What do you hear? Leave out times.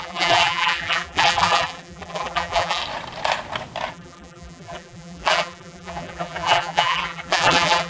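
Plastic Technic-style building parts from a knock-off LEGO set being rummaged through and handled. Bursts of rattling and scraping alternate with sharp clicks as pieces are picked up, pressed together or set down.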